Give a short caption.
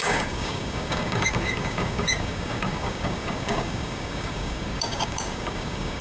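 Light, irregular metal clicks and clinks of a steel 3/8-inch milling collet being handled and fitted up at the mill's spindle.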